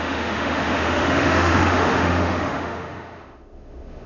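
A road vehicle passing by: the noise swells to a peak about two seconds in, then fades away.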